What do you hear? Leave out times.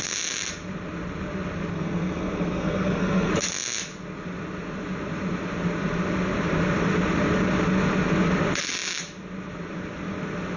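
Hand file rasping in short strokes on the edge of a small steel hood patch.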